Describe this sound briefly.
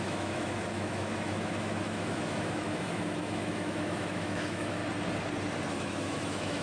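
Long-reach demolition excavator's diesel engine and hydraulics running steadily under load while its jaw attachment works at the concrete, a continuous even machine noise.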